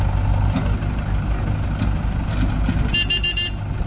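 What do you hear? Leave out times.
Mahindra 585 DI tractor's four-cylinder diesel engine running steadily, pulling a fully loaded trolley through mud, with backhoe loader engines running alongside.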